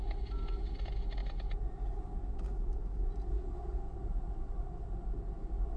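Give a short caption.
Amtrak Empire Builder passenger train running at speed, heard from inside the coach: a steady, deep rumble of the car on the rails.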